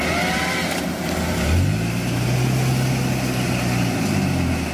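Diesel engines of a combine harvester and a tracked tractor running while both machines are bogged down in rice-field mud. One engine revs up about two seconds in, holds there for about three seconds under load as it strains to pull free, then drops back near the end.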